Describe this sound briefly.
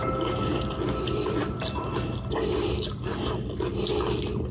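A person chewing a mouthful of Frosted Flakes cereal in milk, with many short, irregular crunches and wet mouth clicks.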